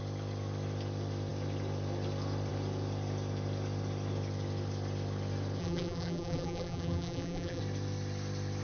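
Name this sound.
aquarium pump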